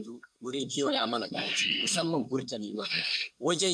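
A man speaking in a local language, with a long quavering bleat from sheep or goats through the middle.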